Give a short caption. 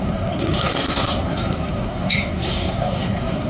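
A steel pot of milk and rice-washing water heating to a boil on a gas burner: a steady hiss and bubbling, with a few scattered knocks.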